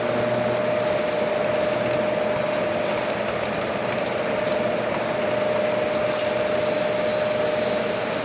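Claw machine running: a steady hum over a hiss, with one sharp click about six seconds in.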